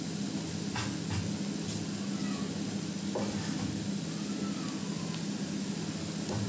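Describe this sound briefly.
Flattened rice and grated coconut sizzling steadily in an oiled frying pan, with a spatula stirring and giving occasional short scrapes and clicks against the pan.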